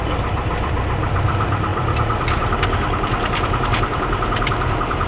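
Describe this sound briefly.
Single-engine Piper PA-28 Archer III's four-cylinder Lycoming engine and propeller running steadily at low power on final approach, heard inside the cockpit as an even, pulsing drone.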